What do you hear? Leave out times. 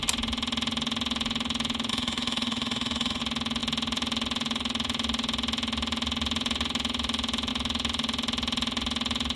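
Electric fuel pump of a Massey Ferguson GC1723 diesel compact tractor running with a steady hum, key switched on for a cold start before cranking.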